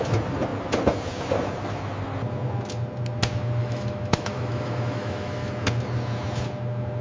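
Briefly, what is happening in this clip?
Packaging machinery running.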